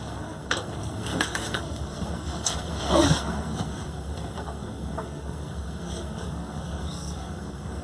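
Chalk on a chalkboard as numbers are written: a few faint, sharp taps and scrapes, with one short louder sound about three seconds in.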